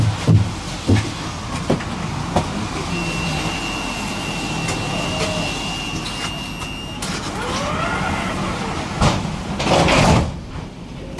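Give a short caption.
Tram standing at a stop.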